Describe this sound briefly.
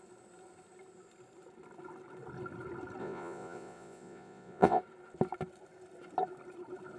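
Underwater sound near a scuba diver.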